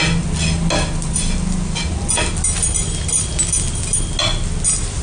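White plastic spoon scraping and knocking on a flat griddle (tawa) as bread cubes are turned while shallow-frying in ghee, with a few sharper knocks and a light sizzle.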